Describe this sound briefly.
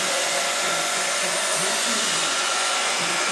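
iRobot Roomba 530 robot vacuum running across a wooden floor: a steady whir of its vacuum motor and brushes, with a thin high whine held throughout.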